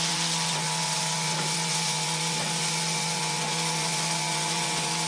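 Ryobi 1500 PSI battery-powered pressure washer running in power boost mode, self-priming from a bucket: a steady electric pump hum under the hiss of the turbo nozzle's spray.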